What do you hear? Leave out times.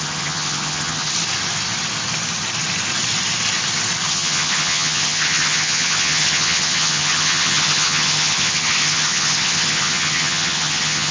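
Milkfish (bangus) pieces frying in hot oil in a pan.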